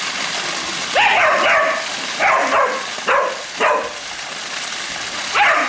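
Border collie barking, about five sharp barks starting about a second in, the first the longest, over the steady splash of a pool waterfall feature.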